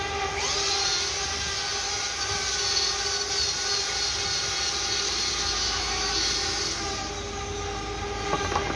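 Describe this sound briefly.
Hand-held electric grinder with a disc, running against a carved wooden panel: a steady motor whine under a rasping hiss from the disc on the wood.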